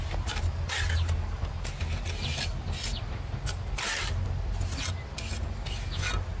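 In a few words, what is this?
wood rasping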